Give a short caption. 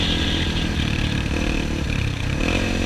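Dirt bike engine running while riding, its revs rising and falling several times as the rider accelerates and eases off.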